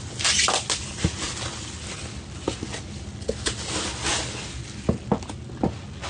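Plastic bubble wrap rustling and crinkling in bursts as a cardboard box is slid out of it, with a few sharp clicks and taps in between.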